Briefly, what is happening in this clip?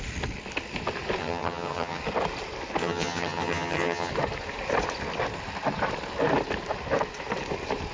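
Mountain bike rolling fast down a dirt forest trail: tyres rumbling over the ground, wind buffeting the microphone, and frequent short knocks and rattles from the bike over bumps.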